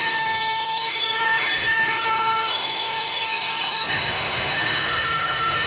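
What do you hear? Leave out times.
DeWalt 611 trim router running on a Lowrider II CNC machine as it cuts: a steady whine made of many high tones.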